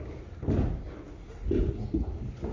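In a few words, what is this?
footsteps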